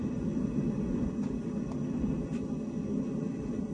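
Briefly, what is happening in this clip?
Two-burner propane forge running with a steady, even low rushing noise while steel heats inside it, with a few faint clicks.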